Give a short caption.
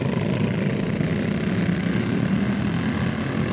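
Racing cars in the Modified Predator class, fitted with small modified Predator engines, running flat out around a dirt oval. Their engines make a steady, unbroken drone that swells and eases slightly as the field circulates.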